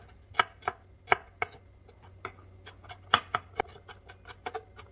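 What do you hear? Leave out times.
Chef's knife chopping garlic and shallots on a wooden cutting board.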